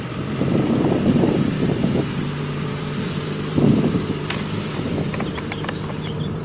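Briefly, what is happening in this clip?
Manitou MLT 840 telehandler's diesel engine running as it drives.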